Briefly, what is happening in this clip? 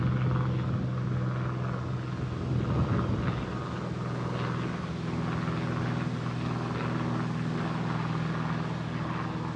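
A motor yacht's engine running at a steady low hum at slow cruising speed.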